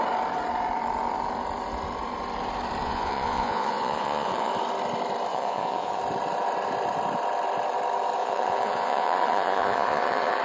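Simulated engine sound from the RC model Land Rover Discovery 5's onboard sound unit, a steady engine note, mixed with the whir of the model's electric drive and gears.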